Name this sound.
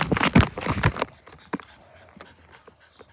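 dog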